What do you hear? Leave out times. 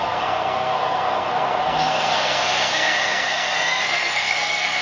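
Corded electric drill boring into a wooden board.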